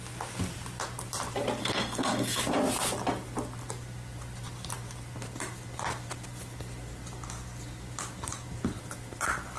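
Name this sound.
dog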